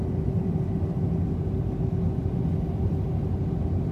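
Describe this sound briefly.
Steady low rumble inside the cabin of an Airbus A319-112 on approach, heard from a seat over the wing with flaps extended: engine and airflow noise, with a faint steady hum over it.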